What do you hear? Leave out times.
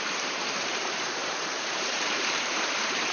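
Creek water running over a rocky bed in shallow riffles and small rapids: a steady rush.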